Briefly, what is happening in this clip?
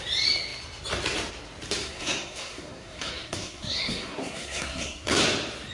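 A taped cardboard box being slit and torn open with a knife: irregular scraping strokes and rips of tape and cardboard.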